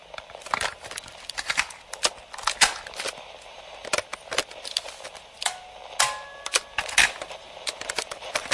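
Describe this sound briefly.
Hand-worked controls of a vintage radio and cassette recorder.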